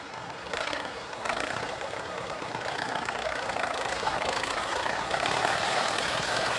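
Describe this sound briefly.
Tandem Fordson Super Major tractor's diesel engine running hard under load while pulling the sled.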